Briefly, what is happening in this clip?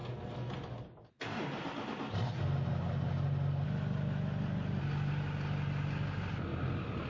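Duramax 6.6-litre turbodiesel V8 of a 2003 GMC 2500HD running at a steady idle.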